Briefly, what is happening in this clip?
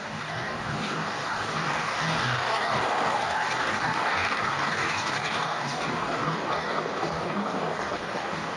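Electric model train running past on the layout's track.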